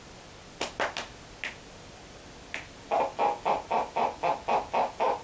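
Alaskan Malamute making a quick run of about nine short, evenly spaced sounds, about four a second, in the second half. A few sharp clicks come before it.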